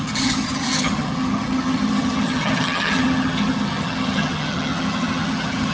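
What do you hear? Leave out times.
Hyundai 220 crawler excavator's diesel engine running steadily as it digs, with scattered short clanks and scrapes from the bucket working the soil.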